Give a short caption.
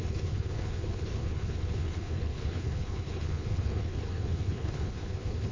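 Vehicle engine idling, a steady low rumble heard from inside the cab.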